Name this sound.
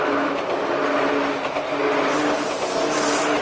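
train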